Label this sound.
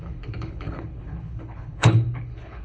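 lathe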